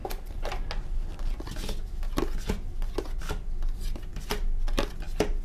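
A stack of 1993 Topps baseball cards being thumbed through one card at a time: a string of light, irregular flicks and snaps of card stock.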